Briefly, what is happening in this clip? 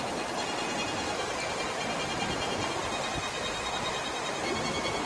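Shallow mountain stream flowing over stones: a steady rushing hiss.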